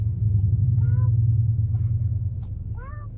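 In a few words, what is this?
car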